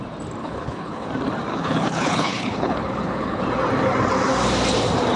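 A dump truck's diesel engine grows louder as it approaches and passes close by in the oncoming lane, over wind and road noise from a moving scooter.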